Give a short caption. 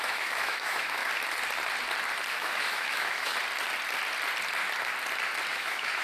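Audience applauding.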